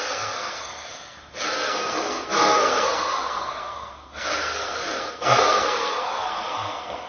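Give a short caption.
A man breathing deeply and heavily while immersed in an ice bath, the hard breathing of cold exposure.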